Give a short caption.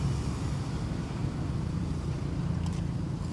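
Steady low rumble of a busy street food stall.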